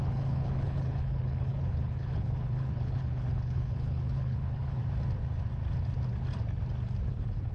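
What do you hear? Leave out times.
Honda Foreman ATV's single-cylinder four-stroke engine running while riding a dirt trail, a steady low drone.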